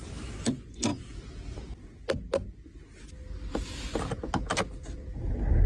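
Sharp clicks and knocks from a Mercedes-Benz GLS 450's door handle and door latch as the door is worked, then more clicks from inside the cabin. A low rumble swells near the end.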